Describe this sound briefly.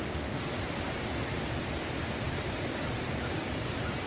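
Steady rush of flowing river water, an even noise that holds unchanged throughout.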